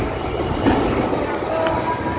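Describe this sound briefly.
Gusty wind blowing over the microphone: an uneven low rush that swells and eases.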